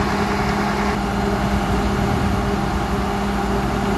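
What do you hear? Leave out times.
Engine of a tracked horizontal directional drilling rig running steadily while drilling an underground bore for a water pipe, with a constant low hum.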